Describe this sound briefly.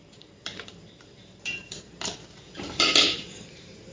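Scattered light clicks and clinks against a metal pan, with a few brief soft rustles, as cooking oil is poured into the pan.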